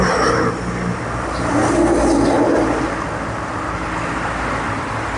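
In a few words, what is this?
vehicle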